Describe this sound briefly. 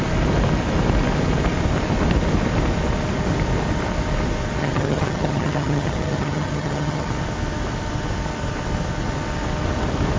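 Wind rushing and buffeting over the microphone of a radio-controlled foam airplane in flight, with the steady whine of its motor and propeller underneath.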